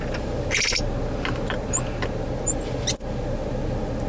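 Squirrel monkey calling with a few brief high-pitched chirps, with one louder, harsher call just under a second in. A steady low hum from the idling car runs underneath.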